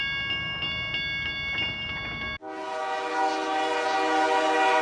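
Railway level-crossing warning bell ringing in rapid even strikes, about three a second. About two and a half seconds in, it gives way to a long train horn blast over the rushing noise of a passing train.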